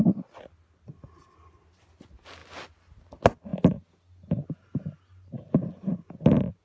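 Close, irregular breaths and sighs of a person moving slowly on the floor, with soft rustling and a sharp click about three seconds in.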